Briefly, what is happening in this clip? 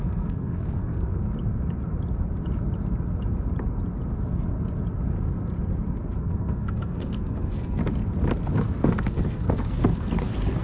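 Steady low rumble of wind and water around a pedal kayak under way.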